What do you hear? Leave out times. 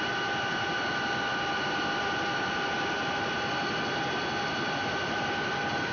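Helicopter cabin noise in flight.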